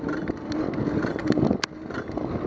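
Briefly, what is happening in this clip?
Bicycle rolling over pavement, heard from a camera mounted on the bike: steady tyre and road noise with rattling knocks from the frame and mount over bumps.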